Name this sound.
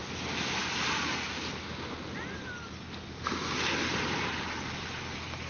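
ocean waves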